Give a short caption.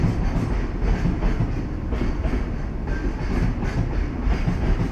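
Freight train of container flat wagons rolling past: a steady rumble of steel wheels on rail, with irregular clacks as the wheels cross rail joints.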